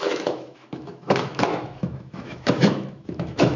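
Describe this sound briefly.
A cardboard delivery box being handled, cut open and unwrapped, with its brown paper wrapping torn off: irregular rustling, scraping and tearing, with short knocks of the box against the table.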